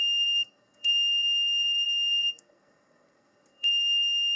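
Multimeter continuity beeper sounding a steady high-pitched beep three times: a short beep, then two longer ones. The beep shows continuity through the off side of the LED lamp's slide switch, which tests okay.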